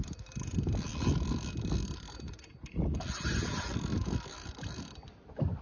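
Fishing reel clicking and whirring as a large jack crevalle is fought on the line.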